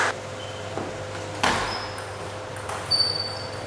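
Applause breaking off shortly after the start, then a few scattered sharp knocks of a table tennis ball in the hall. The knock near the end is followed by a brief high squeak.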